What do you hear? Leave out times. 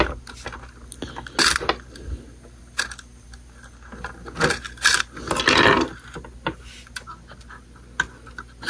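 Small model-locomotive detail parts clicking, tapping and scraping as they are handled and pushed into place by hand: scattered, irregular clicks and scrapes.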